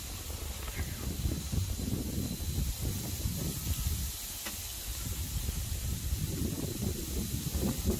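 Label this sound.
microphone noise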